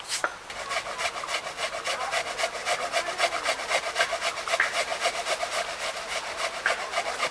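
Vegetables being grated by hand on a grater into a bowl: a fast, even rasping of about five strokes a second that starts about half a second in.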